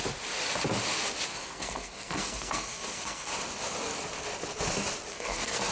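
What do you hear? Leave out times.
Thin plastic bag rustling and crinkling in irregular bursts as it is handled and pulled over a cardboard box.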